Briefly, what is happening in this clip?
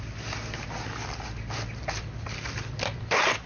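Fibrous banana leaf sheath being cut with a knife and torn away from the plant's trunk by hand.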